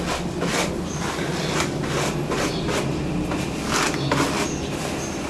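A paddle hairbrush dragged through dry, curly hair to detangle it: a series of short, scratchy swishes, roughly two a second, at an uneven pace.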